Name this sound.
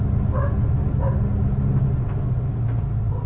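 truck engine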